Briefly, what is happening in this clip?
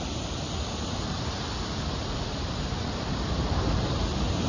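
Ocean surf washing against a rocky shore, with wind buffeting the microphone.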